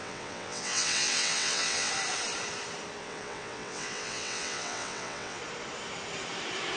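Sotetsu electric commuter train at a station platform: a sudden hiss of air from the brake system about a second in, a shorter second hiss, then the traction motors starting to whine, rising in pitch as the train begins to pull away.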